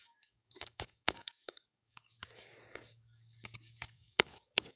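Irregular clicks of typing on a smartphone's on-screen keyboard, about a dozen taps. A soft hiss runs under them partway through.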